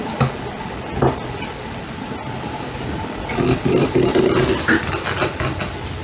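Small plastic clicks from diamond painting: a couple of single clicks, then about two seconds of quick, irregular light clicking and rattling as the drill pen and a small plastic tray of resin drills are handled.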